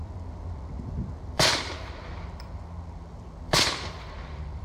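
Two AR-15 rifle shots about two seconds apart, each a sharp crack that trails off briefly.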